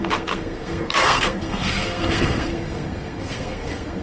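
Rustling as clothing is handled and unpacked: a couple of brief rustles, then a louder one about a second in.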